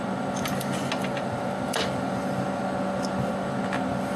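Small clicks and taps of a screwdriver and screws on an opened laptop's chassis during reassembly, with one sharp click about two seconds in, over a steady low hum.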